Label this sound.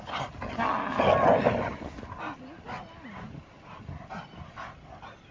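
dog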